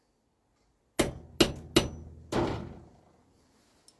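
Four light hammer taps, about half a second apart, on a collar being driven down a brass rod held against a vise. Each tap rings briefly. The collar is being set as a friction fit to make a new carburettor float needle.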